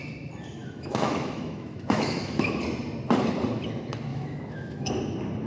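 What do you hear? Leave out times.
Badminton rally.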